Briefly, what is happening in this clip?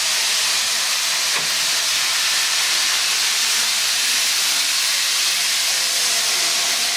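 LNER A4 Pacific steam locomotive 60009 starting away slowly, its steam hissing loudly and steadily.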